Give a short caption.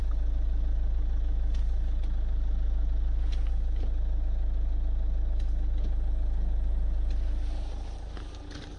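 2007 GM Daewoo Windstorm's 2.0 diesel engine idling with a steady low rumble, heard from inside the cabin.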